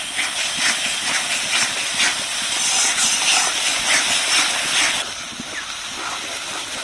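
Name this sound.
frying food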